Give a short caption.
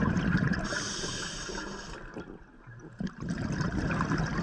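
A scuba diver breathing through a regulator underwater.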